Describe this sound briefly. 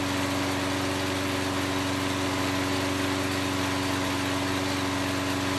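Four-stroke push lawn mower engine running steadily at normal mowing speed, its crankcase lubricated with car wax in place of oil. The pitch holds even throughout.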